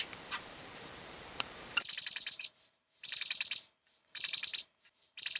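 A few faint short chirps from cockatiels, then, from about one and a half seconds in, loud bursts of rapid, high-pitched bird chirping that repeat about once a second.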